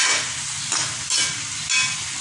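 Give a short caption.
A metal spoon stirring and scraping the inside of a wok of sautéing white gourd (upo) and chicken: about seven separate scrapes and knocks, with the food frying between them.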